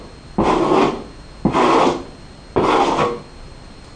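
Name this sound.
drywall knife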